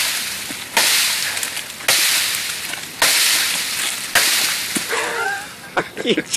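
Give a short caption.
Unsharpened Maniaxe prototype axe chopping into a small tree trunk.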